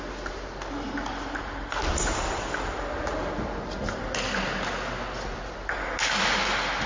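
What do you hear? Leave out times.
Table tennis rally: the ball clicking off the bats and the table in quick back-and-forth exchanges.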